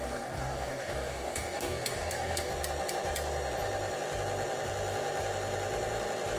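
KitchenAid stand mixer running steadily, its beater working flour into a thickening sugar-cookie dough in a steel bowl, with a quick run of sharp clicks about one and a half seconds in.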